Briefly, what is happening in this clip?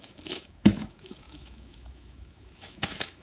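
Hands squishing, stretching and pulling apart blue slime full of small foam beads, giving irregular sticky crackles and tearing sounds.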